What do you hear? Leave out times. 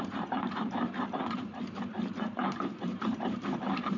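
Stone roller (nora) grinding a wet spice paste on a flat stone slab (shil).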